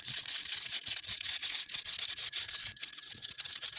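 Small plastic spice sachet crinkling and tearing in the hands, a dense rapid crackle of plastic as the masala powder is shaken out of it.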